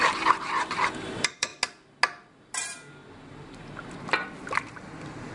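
A spoon stirring sugar syrup in a metal pot, mixing in baking soda: quick rhythmic scraping against the pot for about a second, then a few sharp clicks and knocks on the rim. After a brief pause comes a louder scrape, then quieter stirring with a few clinks.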